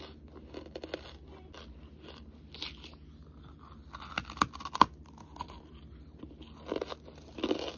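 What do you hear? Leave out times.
Close-miked chewing of hard charcoal: a long run of short, sharp crunches and grinding between the teeth.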